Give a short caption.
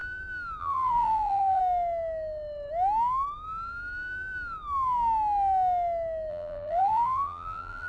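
Ambulance siren sounding a slow wail.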